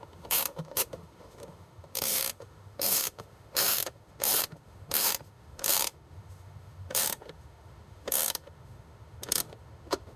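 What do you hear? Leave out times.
Half-inch ratcheting box-end wrench clicking as it is worked back and forth to tighten a mounting nut.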